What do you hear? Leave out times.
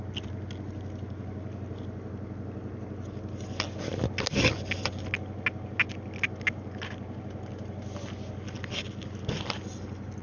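A steady engine-like drone.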